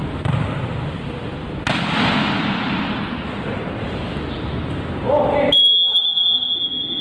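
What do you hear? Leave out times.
Indoor volleyball practice in a large echoing hall.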